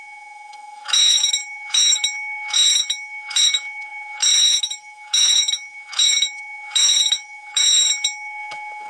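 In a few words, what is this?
alarm bell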